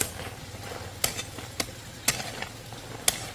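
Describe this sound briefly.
Food frying in a pan with a steady sizzle.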